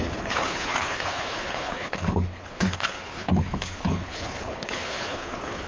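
Ice hockey play close to the goal: skates scraping the ice, with sharp stick clacks and several dull thumps, the heaviest about two and a half and three and a half seconds in.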